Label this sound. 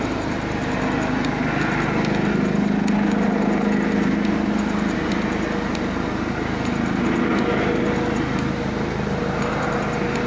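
helicopter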